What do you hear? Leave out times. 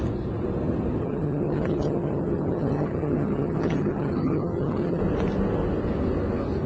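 Steady ambient noise of a large indoor hall, an even dull roar with a few faint clicks.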